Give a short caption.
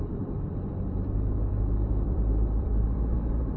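Road noise of a moving car heard from inside the cabin.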